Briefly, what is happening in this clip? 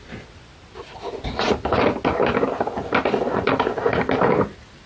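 Red plastic screw cap being twisted off a plastic jug.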